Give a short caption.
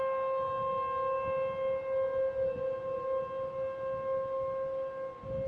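Outdoor warning siren of the Limerick nuclear power plant's emergency siren system, holding one steady tone that swells and fades in loudness several times.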